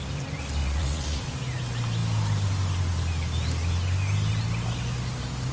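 A steady low rumble that shifts in pitch a few times, with small birds chirping faintly over it.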